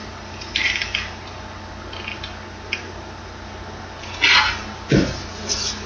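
Handling sounds of folded paper origami pieces being glued with a hot glue gun: light rustles and small clicks, then a louder rustle and a single knock about five seconds in as the piece is set down on the board. A faint steady hum runs underneath.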